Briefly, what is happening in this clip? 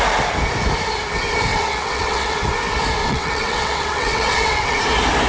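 CrossCountry High Speed Train, a Class 43 diesel power car at each end, running through the station at speed without stopping: engine note and wheel clatter over the rails.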